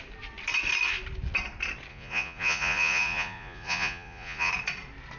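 Steel lug wrench and socket clinking against the lug nuts of a Toyota Avanza's alloy wheel as the wrench is fitted: a series of sharp, ringing metallic clinks in several clusters.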